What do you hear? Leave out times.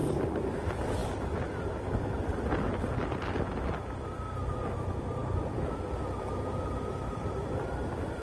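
A vehicle driving along a paved road: a steady engine hum with a faint whine that drifts up and down with speed, over a low rumble.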